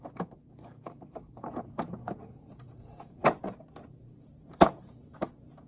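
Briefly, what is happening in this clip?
Hard plastic clicking and knocking as the bottom plate is pressed and snapped onto the brush head of an upright bagless vacuum cleaner. The knocks are irregular.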